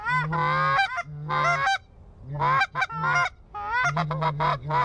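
Hand-held Canada goose call blown in loud runs of honks and clucks, each run about a second long with short gaps between.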